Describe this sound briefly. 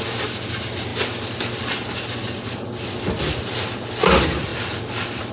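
Plastic wrap crinkling and rustling as it is peeled off a raw chuck roast.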